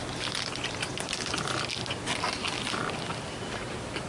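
Close-up chewing of a mouthful of soy-flavoured chicken steak with the mouth closed: faint, irregular soft clicks and smacks, thinning out in the last second.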